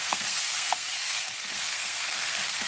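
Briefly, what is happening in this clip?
Ham, cabbage and onion stir-frying in olive and sesame oil in a nonstick frying pan.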